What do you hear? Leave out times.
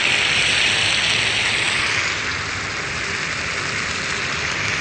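Tomato and vegetable sauce with chicken broth just poured in, sizzling and bubbling steadily in a hot cast-iron skillet.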